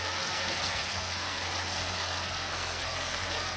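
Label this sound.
frying potatoes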